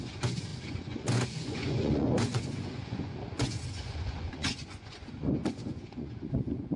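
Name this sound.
fireworks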